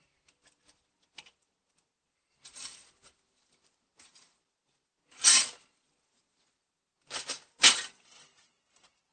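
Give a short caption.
Small pieces of firewood being set into a wood-fired oven, knocking and clattering against the coals and brick floor in about five short, separate knocks.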